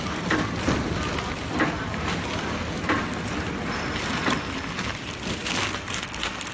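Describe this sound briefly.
KT 350BD horizontal flow-wrap (pillow) packing machine running.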